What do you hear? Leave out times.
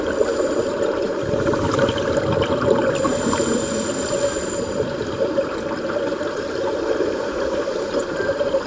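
Muffled underwater gurgling and rumbling of scuba divers' exhaled bubbles, heard through the water.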